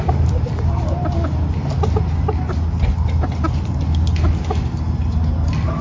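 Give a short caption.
Gamefowl chickens clucking in short, scattered calls.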